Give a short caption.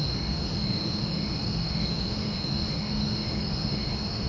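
Crickets chirring steadily, over a low steady hum.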